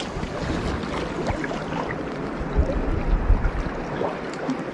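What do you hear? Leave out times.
Sea water lapping and sloshing among concrete tetrapods: a steady wash with many small splashes.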